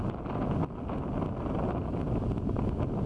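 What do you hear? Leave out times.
Strong wind buffeting the microphone, with heavy surf breaking.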